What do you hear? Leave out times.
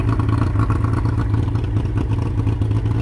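Yamaha 115 hp two-stroke V4 outboard running steadily at a constant speed with its cowling off. It runs, but not quite right: the owner suspects the carburetor needle jet.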